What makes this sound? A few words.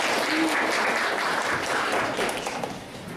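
applause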